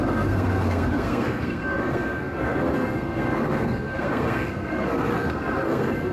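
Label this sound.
passenger train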